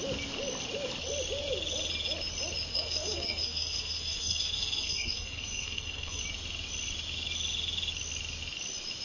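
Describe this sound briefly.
Crickets chirping at night in repeated pulsed trills, over a steady high hiss.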